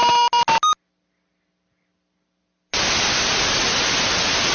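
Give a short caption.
Radio receiver static.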